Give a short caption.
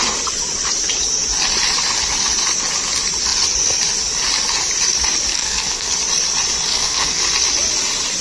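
Steady high-pitched buzz of insects, with water sloshing and splashing as a collapsible net fish trap is pushed down and set in a shallow stream.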